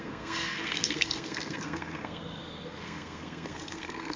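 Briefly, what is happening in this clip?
Water splashing and dripping as wet laundry is wrung out over a plastic bucket.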